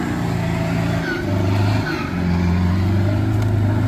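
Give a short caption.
Land Rover Discovery 300Tdi 2.5-litre four-cylinder turbodiesel with a variable-geometry turbo, revving under load as it climbs out of a mud hole.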